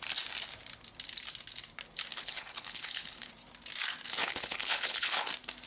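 Foil wrapper of a Panini Adrenalyn XL trading-card booster pack being torn open and crumpled by hand, a dense crinkling, loudest about two-thirds of the way through, that stops near the end as the cards come out.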